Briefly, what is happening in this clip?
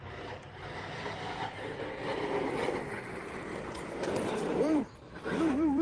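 Team Corally Kagama RC monster truck on a 4S battery driving over asphalt: its electric motor whine rises and falls with the throttle, along with tyre noise.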